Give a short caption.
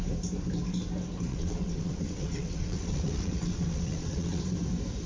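A steady low mechanical hum, as of a motor running, with a faint hiss above it.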